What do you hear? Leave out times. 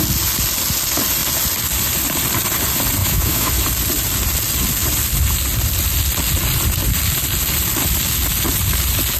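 Burgers, chicken drumsticks and hot dogs sizzling steadily on foil over a grill, with small pops now and then.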